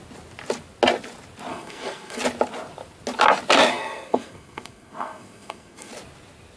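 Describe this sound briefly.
Blue glitter slime being squished and folded by hand to trap air for bubbles, giving a series of wet clicks and small pops.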